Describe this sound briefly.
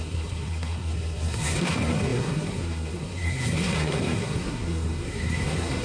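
2006 Chevrolet Silverado's 5.3L V8 idling.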